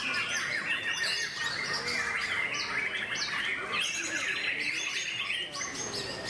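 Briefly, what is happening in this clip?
A white-rumped shama singing hard in its contest cage: a long, unbroken run of rapid, varied chirps, whistles, trills and harsh notes, with other caged birds singing around it.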